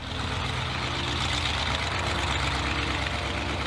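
Fieseler Storch's propeller engine running steadily at low power as the aircraft taxis.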